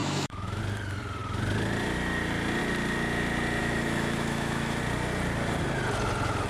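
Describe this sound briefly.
A vehicle engine running near idle, with a steady whine that drifts up and down in pitch.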